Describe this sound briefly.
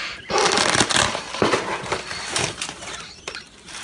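A man blowing hard by mouth into the air bladder of a Hit-Air motorcycle airbag vest.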